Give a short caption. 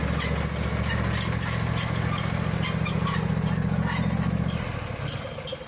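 Husqvarna riding lawn mower engine running steadily.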